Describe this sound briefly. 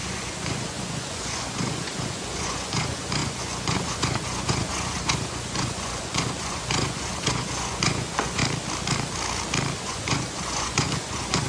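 Domestic cat purring steadily, faint and even, held close to the microphone.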